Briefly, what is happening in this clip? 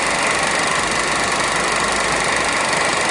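1950s Comet (Cirse) standard 8mm silent film projector running: the steady mechanical whirr of its motor and film transport.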